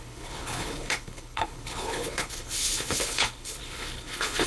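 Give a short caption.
A stylus scoring 65 lb black cardstock on a scoring board: several short scraping strokes, each ending in a light click.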